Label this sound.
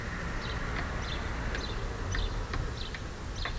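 sparrow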